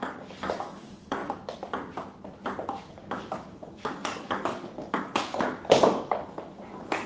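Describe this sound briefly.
Table tennis rally.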